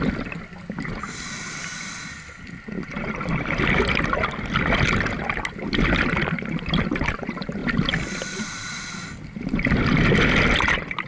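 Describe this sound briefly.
A diver's breathing heard underwater.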